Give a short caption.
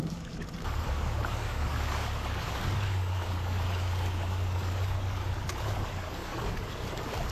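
Boat motor running under way, with water rushing past the hull.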